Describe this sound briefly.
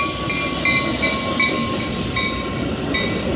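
Metra bi-level commuter train, cab car leading, rolling slowly into the station to stop, its wheels rumbling on the rails.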